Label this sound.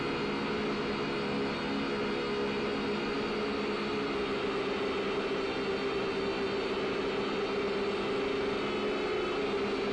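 drone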